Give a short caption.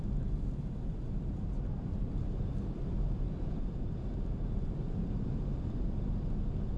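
Car driving on a snow-swept road in a strong wind: steady low rumble of engine and tyres mixed with wind noise.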